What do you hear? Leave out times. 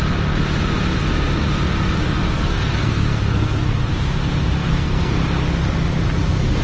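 Motorcycle engine running steadily while riding, with a constant rush of wind and tyre noise from a wet road, heard from a camera mounted on the bike.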